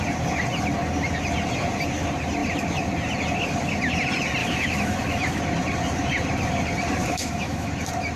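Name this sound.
chicken flock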